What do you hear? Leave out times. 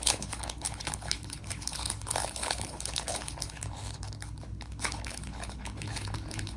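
Crinkling and crackling of a Lemona vitamin C stick pack's wrapper as hands pull at it and tear it open, in rapid irregular crackles.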